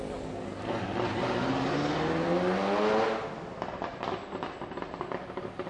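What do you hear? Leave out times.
Ferrari F40's twin-turbo V8 revving and pulling away.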